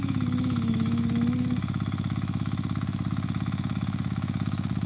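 A mini power tiller's Kama 9 hp single-cylinder diesel engine running steadily under load as it tills wet ground, with a fast, even chugging. A faint wavering tone sounds over it for the first couple of seconds.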